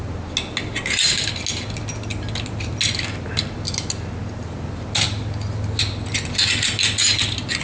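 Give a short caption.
Light metallic clinks and clicks, coming irregularly, as hard drive platters and spacer rings are slid back onto the spindle motor hub by hand. A faint steady low hum runs underneath.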